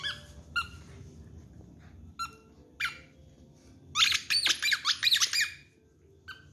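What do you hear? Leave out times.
A squeaky plush dog toy squeaking over and over as a dog bites it.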